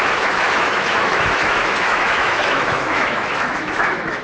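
Audience applauding, the clapping thinning out and fading away over the last second or so.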